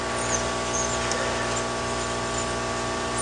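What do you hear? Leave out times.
Handheld hot-air gun blowing steadily while shrinking heat-shrink tubing over a wire splice: a steady airflow rush with its fan motor's hum and whine. Brief high squeaks come and go throughout.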